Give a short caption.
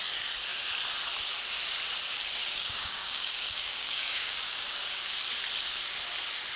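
Veal saltimbocca (floured veal topped with prosciutto and sage) sizzling steadily in hot butter in a non-stick frying pan as the slices are turned over with tongs.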